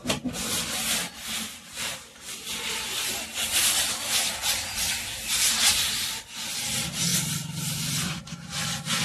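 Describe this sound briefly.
Wet cloth being scrubbed back and forth over a kitchen counter slab, a run of repeated rubbing strokes.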